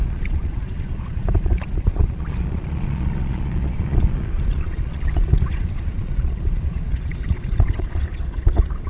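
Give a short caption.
Lake water lapping and sloshing right at a camera held at the waterline, a steady low rumble broken by many small splashes and knocks.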